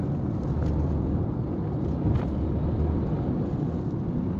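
Steady low rumble of road and engine noise heard inside a moving car's cabin, with a faint knock or two.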